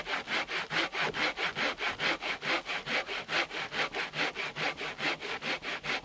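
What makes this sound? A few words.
hand saw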